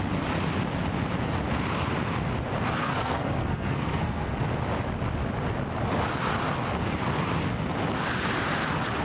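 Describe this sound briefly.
Steady rush of airflow over the onboard camera's microphone on a Sky Surfer radio-controlled glider gliding with its motor off, with a few brief louder gusts.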